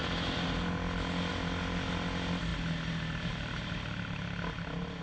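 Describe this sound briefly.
Honda XRE 300's single-cylinder four-stroke engine running under way, its note rising and falling with the throttle.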